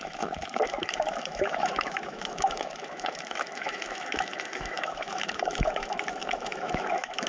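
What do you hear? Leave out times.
Underwater recording of water moving and gurgling, with many small clicks and crackles scattered throughout.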